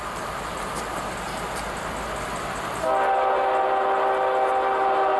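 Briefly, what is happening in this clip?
CSX freight train led by a GE ES40DC diesel locomotive approaching and passing: its air horn sounds a long blast, a shorter one, and a final long blast that drops in pitch as the locomotive goes by, with heavy diesel engine noise between the blasts.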